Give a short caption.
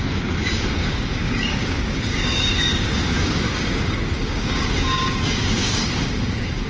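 Double-stack intermodal well cars of a freight train rolling past: a steady heavy rumble of steel wheels on rail.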